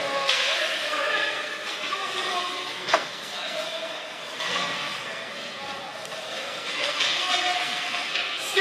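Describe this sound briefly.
Hockey-arena ambience: spectators chattering in a large echoing hall, broken by a few sharp knocks of puck and sticks against the boards.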